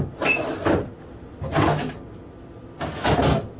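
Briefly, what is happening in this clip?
Rummaging in a refrigerator: containers and packages knocking and rustling as they are moved about on the shelves.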